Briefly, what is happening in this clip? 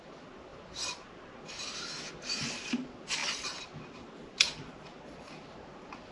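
Irregular clicks, rubs and scrapes of a camera tripod being handled by hand, its twist locks and centre column being turned and worked.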